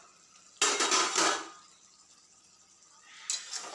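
Metal cookware handling: a steel lid clatters down about a second in, then a metal spatula scrapes and stirs vegetables in a metal wok near the end.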